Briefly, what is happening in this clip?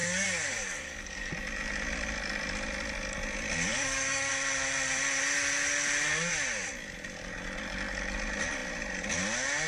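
Stihl top-handle chainsaw idling between several bursts of throttle as it cuts through pine, the engine note rising and falling with each cut.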